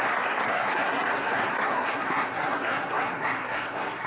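Audience applauding, with dense clapping that slowly dies away over the last couple of seconds.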